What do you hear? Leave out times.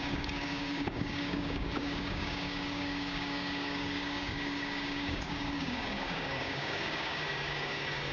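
Garbage truck's diesel engine idling.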